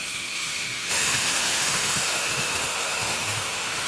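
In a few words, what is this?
model train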